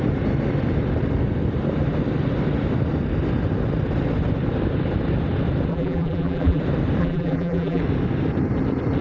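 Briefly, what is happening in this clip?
Motorcycle engine running steadily at cruising speed, mixed with wind rushing over a helmet-mounted microphone.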